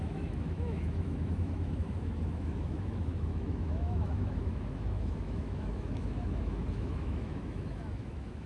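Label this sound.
traffic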